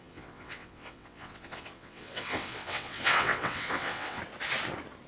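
A page of a large paper picture book being turned by hand: paper rustling and flapping, loudest about three seconds in.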